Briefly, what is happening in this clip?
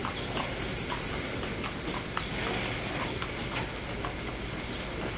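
Horse-drawn cart going by on a street: faint, irregular clops and knocks of hooves and wheels over a steady hiss.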